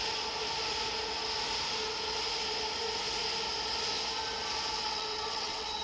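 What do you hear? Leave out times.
Freight train of tank wagons passing through the station on the near track: steady wheel-and-rail noise with a high, steady wheel squeal.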